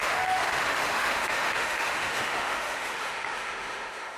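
Audience applauding, with individual claps standing out; the applause fades away over the last couple of seconds.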